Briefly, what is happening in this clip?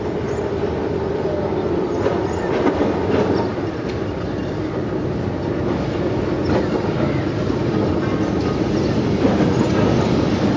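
Kolkata tram cars rolling slowly past, steel wheels clicking over the track and rumbling.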